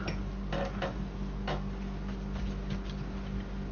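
Scattered sharp clicks with faint rustling as flower stems are handled and pushed into the chicken wire of a pedestal bowl, most of the clicks in the first two seconds, over a low steady hum.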